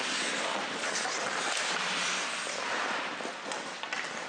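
Ice hockey game noise in the rink: a dense crackling hiss with many sharp clicks, the mix of skates on the ice, sticks and puck, and the crowd.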